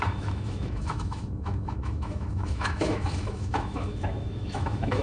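Scattered light clicks and taps, a few a second and unevenly spaced, over a steady low hum: handling noise from hands working along a car's lower door panel.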